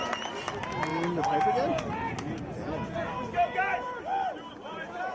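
Several voices shouting and calling at once across a rugby field during open play, easing off somewhat near the end.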